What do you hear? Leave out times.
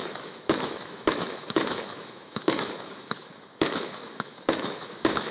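Professional fireworks barrage.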